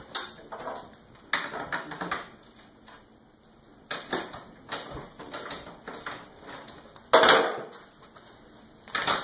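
Hand assembly of a lawn sweeper's hopper frame: irregular clicks, clatter and rustling as metal parts and hardware are handled, with the loudest clatter about seven seconds in.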